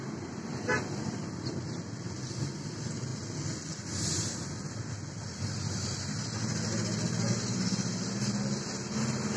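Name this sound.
car horn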